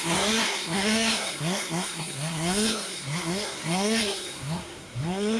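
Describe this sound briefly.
Two-stroke chainsaw held at high revs, dropping back.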